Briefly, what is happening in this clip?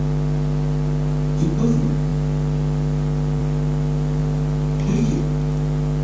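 Steady electrical mains hum, a stack of even tones that holds without change.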